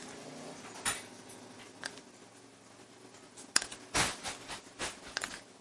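Light, scattered clicks and knocks of a spatula against a glass mixing bowl and a metal muffin tin as batter is spooned into the cups, with one duller knock about halfway through.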